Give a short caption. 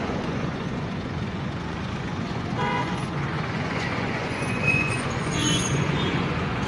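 Busy city-intersection traffic with vehicle horns honking several times.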